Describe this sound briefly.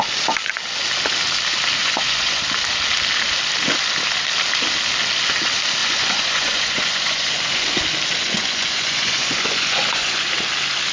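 Battered fish frying in a large pan of hot oil over a campfire: a steady sizzle, with a few sharp clicks and knocks.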